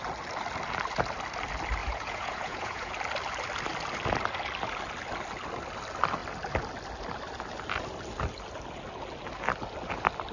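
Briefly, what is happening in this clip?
Water running steadily in a small stream, an even rushing trickle.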